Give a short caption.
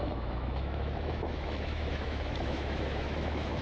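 Mahindra Thar CRDe's front tyre splashing through a shallow stream crossing on a rocky track, with water rushing and scattered clicks of gravel under the tyre, over the steady low hum of its diesel engine.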